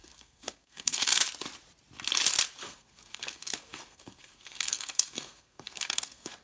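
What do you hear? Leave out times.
Iceberg slime being poked, stretched and kneaded by hand.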